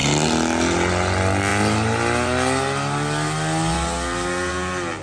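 Honda Civic with a straight-piped exhaust (resonator replaced by straight pipe, catalytic converter still in place) accelerating. The engine note comes in sharply just after the start, climbs, then slowly falls away.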